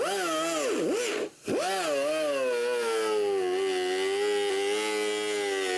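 Hand-held air-powered cutting tool running and cutting through an ATV's plastic front body panel. Its whine dips in pitch and recovers several times as the wheel bites and is eased off, stops for a moment about one and a half seconds in, then runs steadier under load, sagging slightly.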